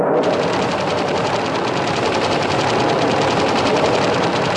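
Fighter-aircraft machine-gun fire: a fast, steady rattle that starts about half a second in and runs as one continuous burst over a constant low rush.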